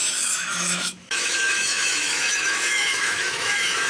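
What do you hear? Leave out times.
Handheld angle grinder's abrasive disc grinding the spring steel of a leaf-spring knife blank: a loud, high-pitched grinding hiss.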